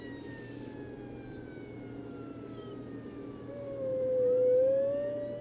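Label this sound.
dog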